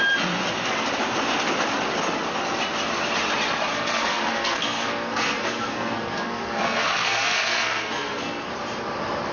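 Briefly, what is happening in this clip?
Hydraulic scrap-metal baler running: a steady hum from its hydraulic pump unit.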